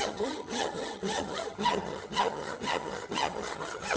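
Hand saw crosscutting an oak board to length, with steady back-and-forth strokes at about three a second.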